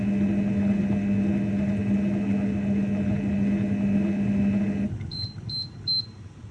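MasterPro multicooker kitchen robot running with a steady hum while cooking, stopping about four and a half seconds in as its timer reaches zero, then three short high beeps signalling the end of the cooking program.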